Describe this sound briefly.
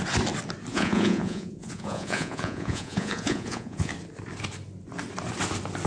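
Cardboard speaker packaging and bubble wrap being handled.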